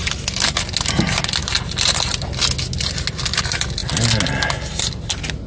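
Foil wrapper of a Pokémon booster pack crinkling and tearing as it is handled and opened, a dense run of small irregular crackles.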